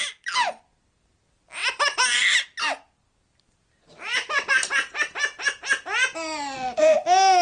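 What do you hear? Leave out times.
Baby laughing in four bouts of quick, pulsing giggles.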